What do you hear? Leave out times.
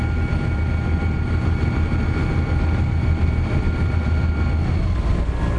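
Car ferry's engines running with a steady low drone and a high whine.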